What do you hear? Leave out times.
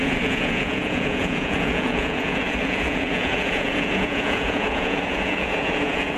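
MÁV class V43 (431 series) electric locomotive and its passenger coaches rolling past close by as a fast train pulls out, a steady loud rumble and rush of wheels on rail.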